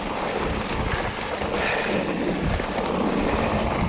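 Mountain bike riding down a dirt trail: wind buffeting the microphone over tyre noise on the ground and small knocks and rattles from the bike.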